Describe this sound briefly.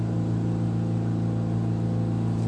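Oxygen concentrator humming steadily.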